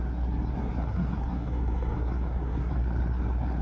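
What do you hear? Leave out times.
Cruise ship Sirena's propulsion starting up to pull away from the berth.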